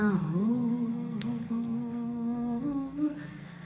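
A woman humming one long held note. It dips in pitch just after the start, holds level, and steps up slightly about three seconds in before fading.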